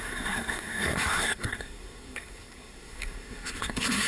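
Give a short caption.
Footsteps crunching and scuffing on loose shale scree and rock, with scattered small clicks and knocks.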